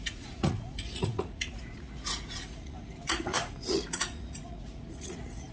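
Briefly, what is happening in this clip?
A metal spoon and chopsticks clinking and scraping against a stainless steel bowl while eating.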